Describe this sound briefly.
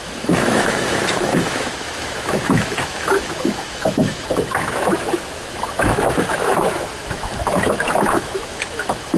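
Small waves lapping and slapping irregularly against the hull of a small fishing boat, in short uneven splashes over a steady low wash.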